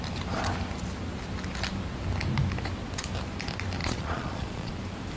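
Scattered light clicks and taps of the hard plastic parts of a Takara Tomy MP-20 Wheeljack transforming figure being handled and moved at its joints, some sharper clicks coming in a quick cluster a little over two seconds in.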